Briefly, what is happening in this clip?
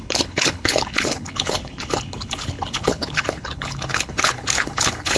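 A pig eating a wet mash of chopped green leaves from a metal bowl: a quick, irregular run of wet smacks and slurps as it chews and laps.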